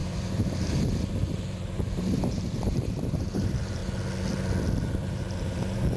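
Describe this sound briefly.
Early John Deere tractor's two-cylinder engine running steadily.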